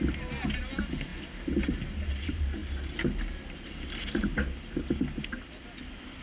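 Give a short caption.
Ambience of a sailing yacht under way: a steady rush of wind and water with scattered knocks and clicks from rigging and deck gear, and voices.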